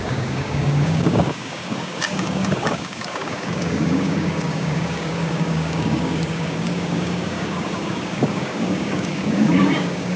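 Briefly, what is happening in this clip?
An engine running steadily.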